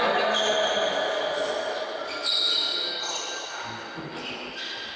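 Badminton doubles rally in an echoing hall: several short, high squeaks of players' shoes on the court floor, with racket hits on the shuttlecock and faint voices.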